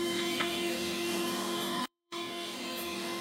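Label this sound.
spray can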